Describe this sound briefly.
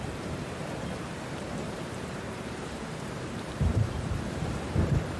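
Steady rain falling, with low rolls of thunder swelling in.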